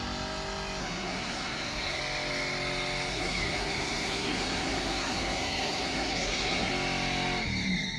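Ford Mustang's engine held at steady high revs during a burnout, with the rear tyres spinning. The revs drop off sharply near the end.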